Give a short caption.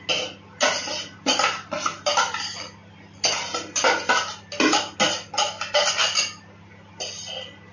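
Steel spoon scraping and knocking against stainless steel pots, over and over, as cooked wood apple pulp is scooped from one pot into another.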